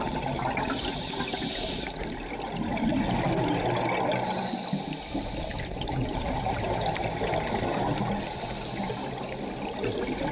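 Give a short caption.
Scuba divers' open-circuit breathing underwater.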